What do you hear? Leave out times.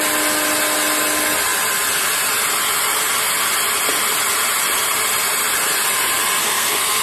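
Small electric motor running steadily, spinning a 12 gauge shotgun shell held in its chuck.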